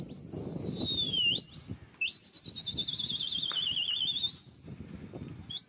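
A person whistling loudly in three long, shrill notes. The first slides down at its end, the second warbles up and down for about two and a half seconds, and the third is held steady from about five and a half seconds in, with a quick dip near the end.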